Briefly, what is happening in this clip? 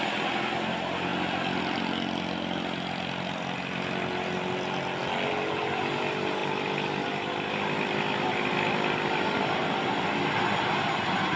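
Hino truck's diesel engine running as the truck crawls around a tight hairpin bend.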